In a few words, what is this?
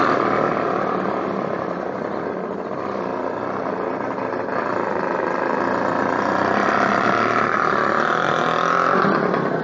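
moped engine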